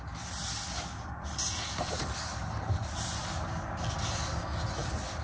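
Paper pages of a colouring book being turned in a flip-through: soft repeated swishes of paper, one every second or so.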